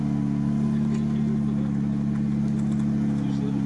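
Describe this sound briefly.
An off-road 4x4's engine running at steady revs while a vehicle stuck in swamp mud is winched out on a steel cable: a continuous low drone that stays level throughout.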